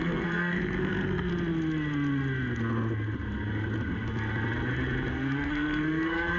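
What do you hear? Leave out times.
Racing kart's two-stroke engine heard onboard at racing speed.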